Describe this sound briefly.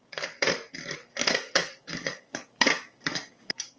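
Tin hand-held flour sifter being worked over a bowl, sifting flour with salt and baking soda.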